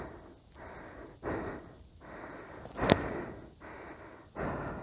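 A person breathing hard: a steady run of loud, noisy breaths, about one every three quarters of a second, with one sharp click about two and a half seconds in.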